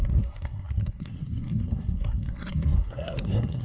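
Wind buffeting the microphone, a steady low rumble, with scattered small clicks over it and a brief faint voice about three seconds in.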